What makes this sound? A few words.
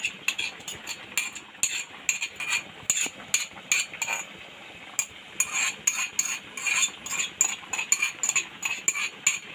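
spoon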